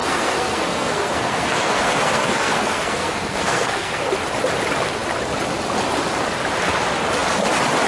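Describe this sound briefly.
Ocean waves breaking and washing in.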